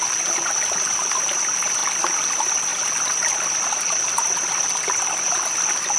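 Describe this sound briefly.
Flowing river water babbling steadily, with a continuous high-pitched cricket trill over it.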